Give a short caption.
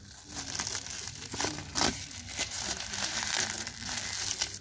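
Clear vinyl beach ball being squeezed flat by hand as it deflates: the thin plastic crinkles and crackles throughout.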